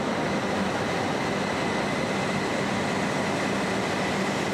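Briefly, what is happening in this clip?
Hokuriku Shinkansen E7/W7-series train pulling out of the station, its traction motors whining in several tones that rise slowly and steadily in pitch as it gathers speed. The whine sits over a steady rolling rumble of the cars passing close by.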